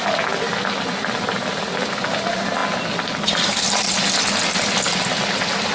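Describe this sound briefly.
Gram-flour-battered bottle gourd slices deep-frying in hot oil in a kadhai. The sizzling is steady as the first slice goes in.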